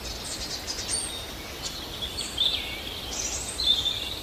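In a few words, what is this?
songbird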